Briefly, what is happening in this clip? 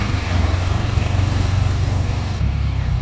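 Four-cylinder 4J turbo diesel idling.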